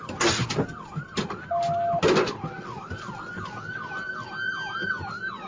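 Police car siren on a fast yelp, sweeping up and down about three times a second. Two loud crashes, about half a second and two seconds in, as the cruiser smashes through a fence, with a short steady tone just before the second.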